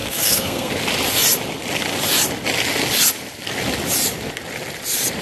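Repeated scraping or rasping strokes, about one a second, over a steady rustling noise.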